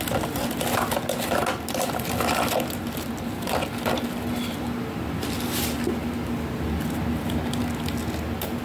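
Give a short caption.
Plastic toy tea set being handled: hollow plastic cups, basket and teapot knocking and clicking against each other.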